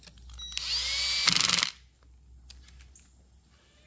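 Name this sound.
cordless drill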